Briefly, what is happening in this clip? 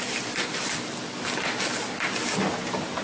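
A cat's paws and claws working at a small square pad on a hardwood floor: about a dozen sharp, irregularly spaced clicks and scratches.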